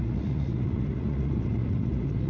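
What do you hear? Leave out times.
Steady low rumble inside the cabin of a Boeing 737-800 descending on approach with its flaps extended: CFM56-7B engine and airflow noise heard from a window seat over the wing.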